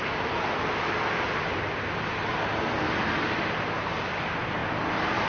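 Steady traffic noise from cars on a multi-lane street, with a couple of light knocks near the end.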